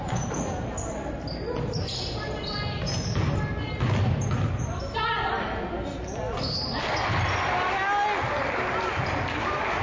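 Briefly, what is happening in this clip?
Basketball game in a gym: a basketball bouncing on the hardwood floor among the players' footsteps, with players and spectators calling out.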